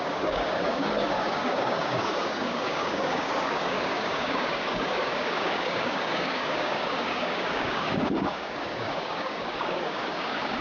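Shallow mountain stream running over rocks and stones, a steady rushing babble. A brief dull thump about eight seconds in.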